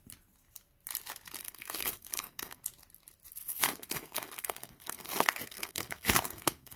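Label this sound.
card pack wrapper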